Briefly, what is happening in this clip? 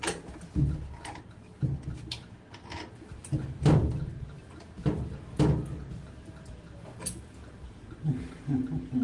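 Metal wrench knocking and clicking against a threaded metal pipe fitting as it is gripped and turned. A series of irregular sharp knocks.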